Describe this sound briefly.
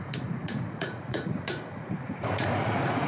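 Hand hammer striking a hot wrought-iron bar laid over a hot-cut hardy on the anvil, cutting it through. The blows are sharp and metallic, some with a short ring.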